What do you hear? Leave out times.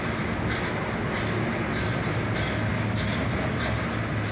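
Double-stack intermodal well cars of a freight train rolling past close by: a steady rumble of steel wheels on rail with clickety-clack over the rail joints.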